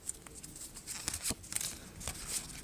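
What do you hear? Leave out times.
Pokémon booster pack's foil wrapper crinkling and trading cards sliding and snapping against each other as the stack is handled and fanned out.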